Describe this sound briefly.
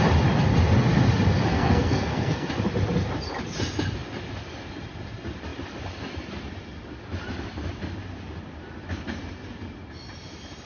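Container freight train rolling past: a heavy rumble with wheels clicking over rail joints.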